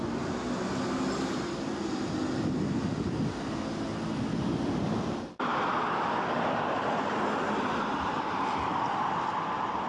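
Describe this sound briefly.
A train slowing, its motor tone falling, gives way to steady road traffic noise with a bus engine passing.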